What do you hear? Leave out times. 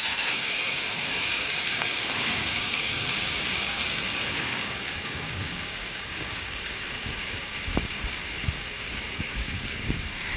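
Electric motor and plastic gear train of a Lego Technic 42009 mobile crane whirring as it works the boom.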